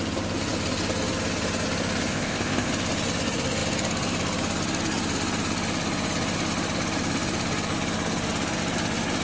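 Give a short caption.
Water-cooled single-cylinder diesel engine of a two-wheel walking tractor (power tiller) running steadily.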